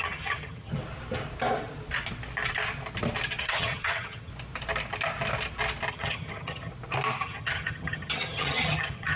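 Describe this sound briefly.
Metal kitchen tongs, a plastic clamshell salad container and a glass bowl clicking and clattering as they are handled, in a busy run of sharp knocks.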